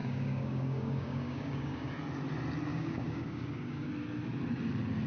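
Engines of a pack of mini trucks racing around an oval track, a steady, loud drone of several engines at once.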